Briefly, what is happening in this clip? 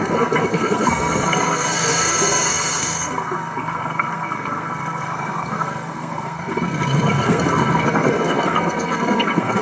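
Scuba regulator breathing heard underwater.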